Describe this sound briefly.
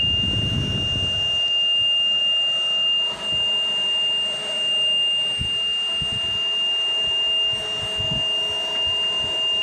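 A fire truck's cab warning buzzer sounding one continuous high-pitched tone.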